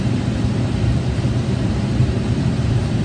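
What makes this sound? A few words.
chop saw vise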